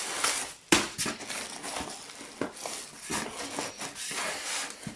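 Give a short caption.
Aluminium foil and paper wrapping crinkling and rustling as foil-wrapped parcels are handled and pressed into a cardboard box, with a few sharp taps and knocks.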